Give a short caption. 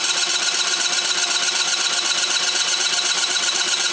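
24-volt electric starter cranking the diesel engine of a military 2 kW generator set, with a steady whine and a fast, even beat of compression strokes.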